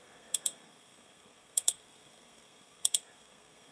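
Computer mouse button clicking: four pairs of short, sharp clicks, one pair a little over every second, with a quiet room in between.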